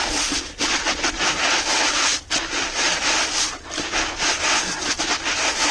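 Creek gravel and sand being worked through a quarter-inch mesh bucket classifier sieve: a continuous rhythmic scraping rasp of stones rubbing on the wire mesh.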